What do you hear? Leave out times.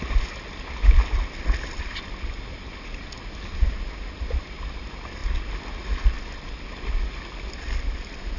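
Muffled low rumble with irregular bumps from wind and handling on a GoPro camera in its waterproof housing, over a faint hiss of river water.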